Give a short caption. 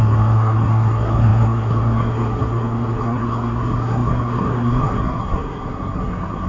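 Isuzu D-Max V-Cross's 3.0-litre four-cylinder turbo diesel heard from inside the cab, pulling in fifth gear at highway speed, with steady road and wind noise.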